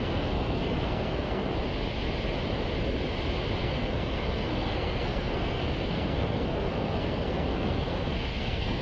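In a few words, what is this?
wind noise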